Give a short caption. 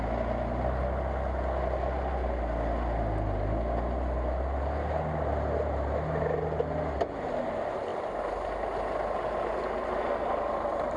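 Lifted Jeep Cherokee's engine working under load as it crawls through deep mud on big mud tyres.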